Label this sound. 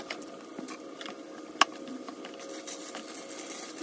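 plastic gloves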